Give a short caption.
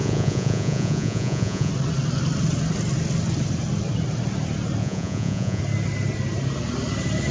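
Steady low drone of a motor vehicle engine running, slowly fading.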